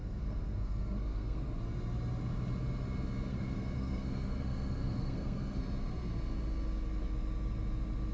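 Diamond DA40's single piston engine and propeller running at low taxi power, heard from inside the cockpit as a steady drone. The engine note lifts a little about six and a half seconds in.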